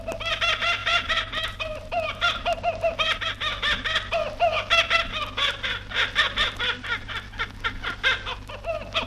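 Laughing kookaburra calling: a continuous run of fast, repeated cackling notes that swells and ebbs in waves. It is heard from an old vinyl record, with surface crackle and a low hum underneath.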